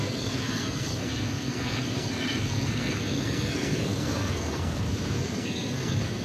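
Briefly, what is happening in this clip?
Union Pacific double-stack container freight train passing at high speed: a continuous loud rumble and rattle of steel wheels on the rails as car after car goes by.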